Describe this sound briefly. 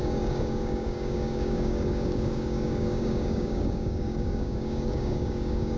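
Motorboat engine running steadily at speed, a constant drone over low rumble from the hull and water.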